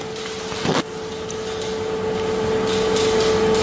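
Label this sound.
hum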